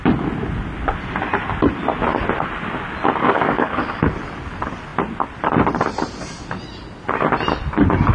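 Fireworks display: aerial shells bursting with several sharp bangs a second or two apart, the loudest about one and a half seconds in, with bursts of crackling in between.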